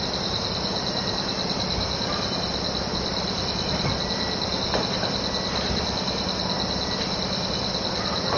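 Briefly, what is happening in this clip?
Forest ambience of steady, high-pitched insect trilling.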